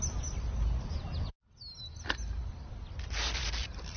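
Outdoor woodland ambience: a steady low rumble with small high bird chirps, cut off abruptly partway through, then resuming with a single tick and a short burst of hiss near the end.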